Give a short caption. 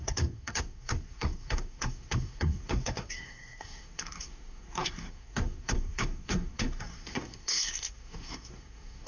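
Hammer blows on the sound-deadening pads stuck to the Subaru Impreza's steel floor pan, chipping them loose.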